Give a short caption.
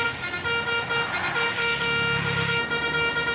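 Telolet bus horns: multi-tone air horns playing quick, tune-like runs of notes, over the engines of passing buses.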